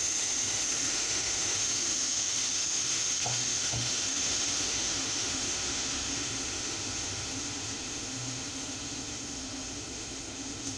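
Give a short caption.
Ragi unniyappam batter frying in hot coconut oil in the cavities of an unniyappam pan: a steady sizzling hiss.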